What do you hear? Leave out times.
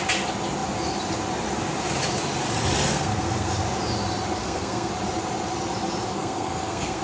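Puri deep-frying in a large karahi of hot oil, a steady sizzle over a constant background roar.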